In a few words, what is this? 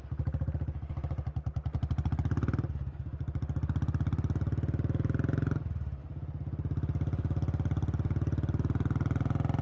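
motorcycle exhaust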